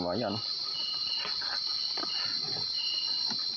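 Night insect chorus: a steady high-pitched trill, with a second insect giving short repeated calls at a lower pitch. A few faint clicks are heard over it.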